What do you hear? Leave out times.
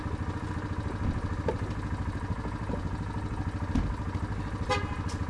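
Yamaha Kodiak 450 ATV's single-cylinder engine running steadily.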